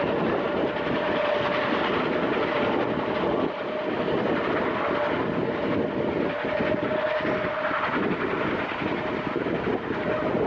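Passenger cars of a steam excursion train rolling past at speed: a steady noise of wheels on rail, with a thin steady tone running above it for most of the pass.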